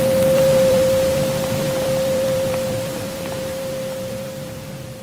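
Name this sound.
tone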